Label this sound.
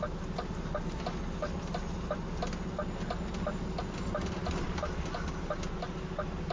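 turn signal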